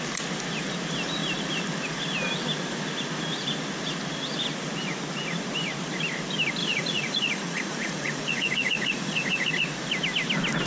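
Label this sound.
birds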